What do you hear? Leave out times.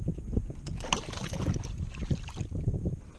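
Water splashing and knocks as a redfish is hauled from the water by hand and lifted into a kayak.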